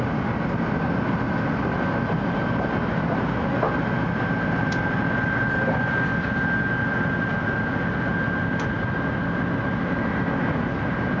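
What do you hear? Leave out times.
Cabin noise inside a 700 series Shinkansen car running along the line: a steady rumble with a thin, steady high whine over it.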